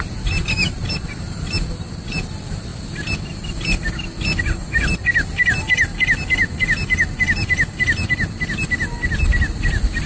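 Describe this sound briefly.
Grey francolin calling.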